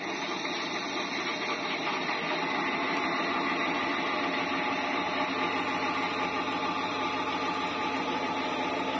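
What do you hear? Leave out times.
Diesel locomotive sound from a sound-equipped H0 scale model of the V 60 (BR 106) shunter.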